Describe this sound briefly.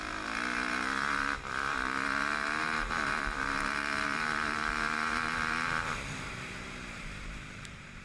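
Dirt bike engine running under the rider's throttle, its pitch rising and falling as it accelerates, shifts and backs off.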